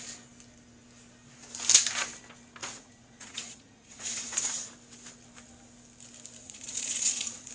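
Sheet of paper crinkling and rustling in several short bursts as loose glitter is handled and sprinkled onto a glitter tumbler, the loudest burst about one and a half seconds in. A faint steady hum from the cup turner's motor runs underneath.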